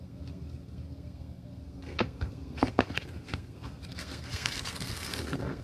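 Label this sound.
shoe repair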